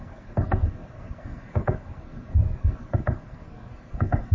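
Soft paired knocks with a dull low thud, repeating about every second and a quarter, over a faint steady hum.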